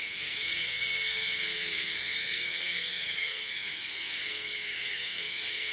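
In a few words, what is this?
RC helicopter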